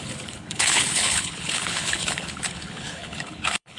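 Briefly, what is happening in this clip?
Dry leaf litter rustling and crunching.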